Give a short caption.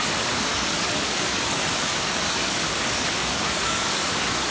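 Steady rushing of a wide curtain waterfall pouring down a rock face into a churning plunge pool: an even, unbroken hiss across all pitches.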